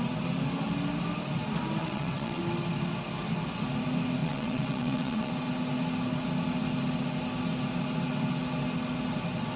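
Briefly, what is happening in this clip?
Homemade CO2 laser cutter running while cutting 1/4-inch acrylic: a steady low hum.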